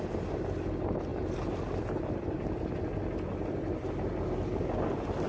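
Fishing boat at sea: a steady low drone from the boat with wind buffeting the microphone and sea water washing past. A couple of short knocks, about half a second in and near the end.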